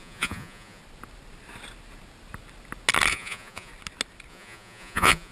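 Two short scrapes in deep snow from a snowboarder moving through a tight tree glade, one about two and a half seconds in and a louder one about four and a half seconds in, with quiet between them.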